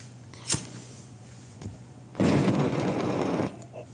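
A sharp click just under a second in, then a hard, noisy breath blown out close to the microphone for over a second.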